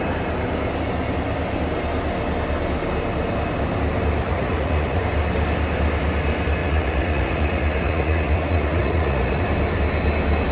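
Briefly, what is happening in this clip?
Freight train rolling slowly past.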